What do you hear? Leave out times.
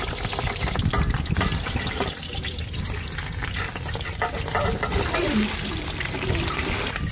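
Water sloshing and splashing in a large steel basin as a whole skinned goat carcass is washed and turned over by hand.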